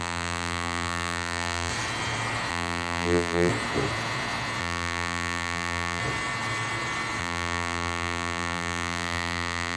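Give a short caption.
Pen-style tattoo machine running with a steady electric buzz while tattooing.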